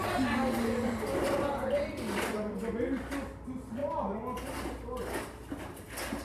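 Children's muffled voices and mouth sounds while biting and sucking soft jelly candies, with many small wet clicks.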